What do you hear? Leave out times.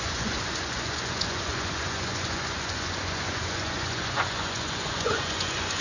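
Steady rain falling on a wet paved road and puddles, an even hiss with a few sharper drip ticks.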